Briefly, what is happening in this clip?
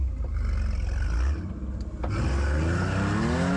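Rock crawler's engine rumbling.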